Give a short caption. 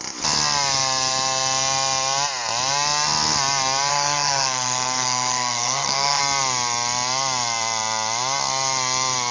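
Stihl MS 381 two-stroke chainsaw cutting into kapok tree trunks, its engine pitch dipping under load and rising again as the bar bites and eases.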